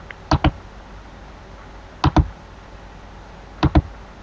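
Computer mouse button clicking: three quick pairs of clicks, about a second and a half apart.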